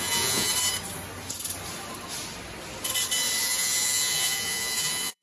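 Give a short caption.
CNC laser cutting machine cutting 6 mm steel plate: a steady cutting hiss that grows louder in stretches as the head works, with a thin whine at times.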